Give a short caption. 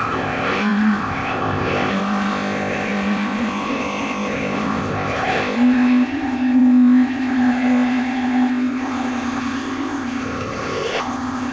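2019 Arctic Cat XF 8000 snowmobile's two-stroke twin engine running at high revs while the sled pushes through deep powder. The pitch holds steady.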